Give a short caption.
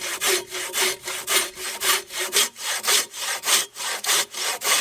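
Hand saw cutting a round slice off a log, in quick, even back-and-forth strokes.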